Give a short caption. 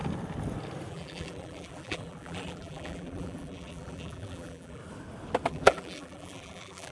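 Skateboard wheels rolling on concrete, broken by sharp clacks of the board popping and landing during tricks.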